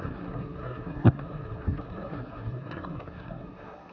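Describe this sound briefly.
Handling noise on the camera.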